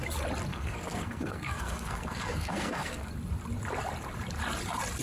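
Shallow seawater sloshing and lapping around a wading man, with wind on the microphone and a small splash about two and a half seconds in as he ducks under the surface.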